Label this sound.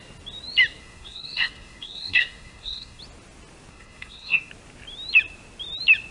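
eagle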